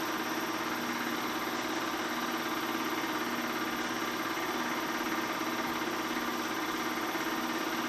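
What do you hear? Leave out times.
Bell & Howell 253-A 8mm film projector running steadily: a continuous mechanical whir of motor and film transport with a faint, regular repeating pulse.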